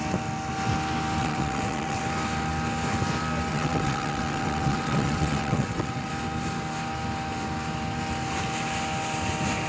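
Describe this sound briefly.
Speedboat engine running at a steady high speed, a constant whine over the rush of wind on the microphone and water against the hull.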